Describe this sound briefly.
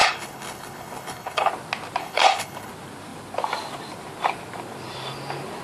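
Plastic Cars 2 Mater toy tow truck being worked by hand.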